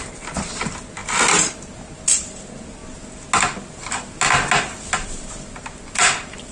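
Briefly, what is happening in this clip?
Small metal laptop screws being handled and set down in groups on a hard surface: faint, light clicks and taps at irregular intervals.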